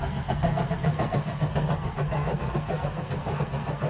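South Eastern and Chatham Railway 0-6-0 steam locomotive working a train, its exhaust chuffing in a quick, even rhythm of beats.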